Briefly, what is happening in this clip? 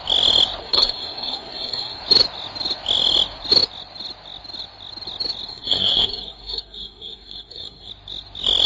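Insects chirping steadily in a high pulsing trill.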